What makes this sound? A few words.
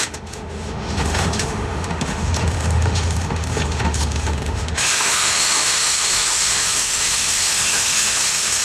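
hand tools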